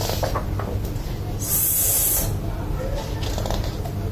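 A woman's voice giving the phonics sound for the letter s: one drawn-out hissing 'sss' lasting under a second, about two seconds in.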